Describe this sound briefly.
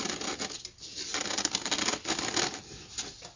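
Sheets of paper rustling and scraping in quick, irregular bursts as coloured paper strips are pulled up through a slit in a paper sheet.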